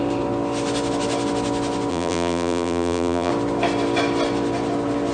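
Salt being shaken from a canister into a pan of tomato sauce, a faint steady hiss, over a steady hum.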